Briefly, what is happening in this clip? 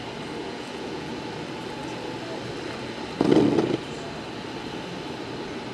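Steady rolling noise of electric skateboards cruising on asphalt, with two brief louder bursts.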